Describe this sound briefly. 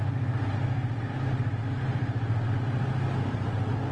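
A State Railway of Thailand passenger train passes close by. First comes a loud, steady drone from the diesel locomotive's engine as it approaches.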